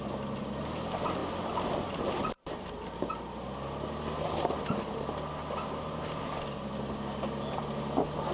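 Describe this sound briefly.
Four-wheel drive's engine running steadily at low revs, pitch shifting a little, as the vehicle crawls up a rocky track, heard from inside the cab. Tyres crunch over rocks, with scattered knocks and rattles.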